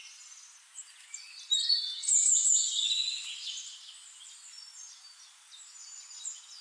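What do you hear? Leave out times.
Songbirds singing: phrases of rapid high chirps and trills, several birds overlapping, in loud bursts with quieter stretches between.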